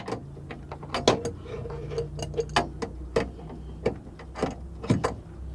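Irregular sharp clicks and clinks of hand tools and metal parts being handled in a generator compartment, a dozen or so over several seconds.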